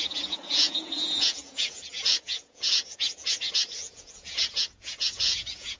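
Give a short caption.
Snipe calling.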